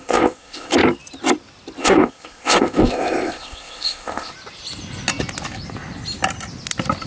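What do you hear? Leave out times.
Kitchen cleaver and knife chopping vegetables on a wooden board.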